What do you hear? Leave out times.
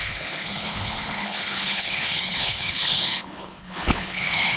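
Aerosol spray can of rust-converter coating hissing as it is sprayed in bursts: a short burst.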